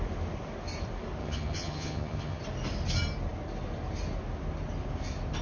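Sawmill machinery running steadily with a low hum. A short hiss repeats about once a second, and two sharp knocks come near the middle.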